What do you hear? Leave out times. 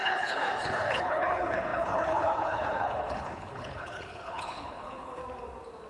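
Indoor basketball game sounds in a large hall: a ball bouncing on the court and players' voices echoing.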